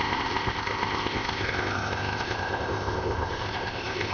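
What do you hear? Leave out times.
Massey Ferguson tractor's diesel engine running steadily as it pulls a trolley loaded with paddy.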